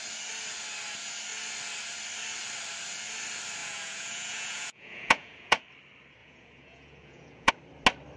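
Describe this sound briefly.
Electric angle grinder with a polishing pad running steadily while it buffs a steel knife blade, its whine wavering slightly as it is pressed on the blade.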